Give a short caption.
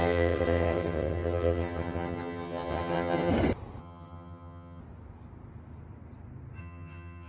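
A train horn sounds a series of loud blasts.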